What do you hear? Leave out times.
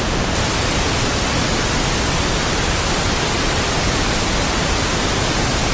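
Steady pink noise: an even, unchanging hiss with no events in it, used as a sleep-masking sound.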